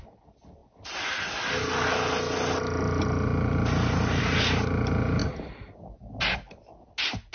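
Airbrush spraying paint: a long steady hiss of air lasting about four seconds, with a steady hum underneath, then a few sharp clicks and a second hiss starting near the end.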